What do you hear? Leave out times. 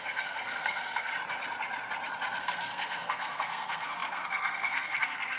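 Jamie Goodman DCC sound on a Bachmann Class 47 model locomotive, played through its pair of megabass speakers: the diesel engine sound running and growing steadily louder as the loco approaches.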